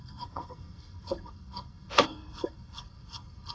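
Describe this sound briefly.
Small metal parts of a motorcycle's drum-brake cable and adjuster clinking and knocking under hand work.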